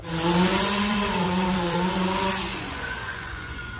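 Chainsaw running under load with a steady, slightly wavering engine note, cutting through a palm trunk; it eases off about three seconds in.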